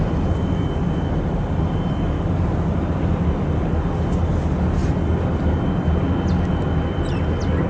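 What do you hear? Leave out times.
Steady low rumble of harbour vessels' engines, the departing container ship and its tug, mixed with wind and water noise.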